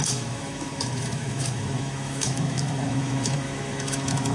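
Several sharp, separate metallic clicks from the aluminium frame of a kayak cart as its locking pins are pushed back in and the frame is handled, over a steady low hum.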